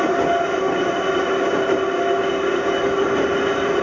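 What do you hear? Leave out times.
Ohmi Railway 220 series electric train running under power: its nose-suspended traction motors whine, slowly rising in pitch.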